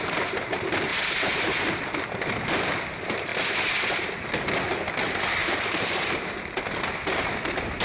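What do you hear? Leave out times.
Many fireworks going off at once: a continuous, dense crackle of sharp bangs, with stretches of hiss.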